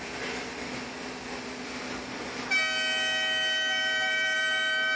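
A loud air horn with several tones sounding together, starting about two and a half seconds in and held steadily to the end, over a steady hum of machinery.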